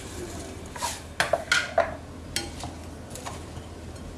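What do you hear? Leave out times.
Wooden chopsticks clicking and tapping against a glass mixing bowl and a ceramic plate as chive salad is tossed and served. The clicks are scattered.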